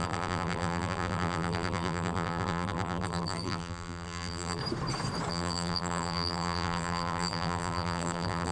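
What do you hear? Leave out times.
Cat D6T bulldozer's diesel engine running under load as it pushes soil, with the steel tracks clanking and squealing.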